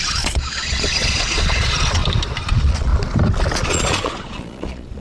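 Wind buffeting the microphone with water splashing as a hooked bass thrashes at the surface beside a kayak during the fight.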